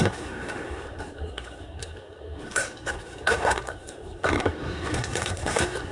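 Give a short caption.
A cardboard trading-card box being handled and opened by hand.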